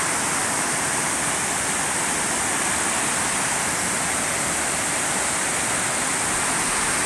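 Steady rush of a creek running over small rock cascades, an even watery hiss with no change throughout.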